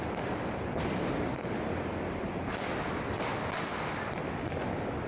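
Fireworks and firecrackers going off in a continuous crackle, with sharper bangs about half a second in and several more around two and a half to three and a half seconds in.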